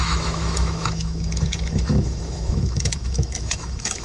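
Steady low hum of a boat motor that fades out about three and a half seconds in, with scattered sharp clicks and a few low knocks from a lip gripper and scale being handled on the boat's aluminium deck while a fish is weighed.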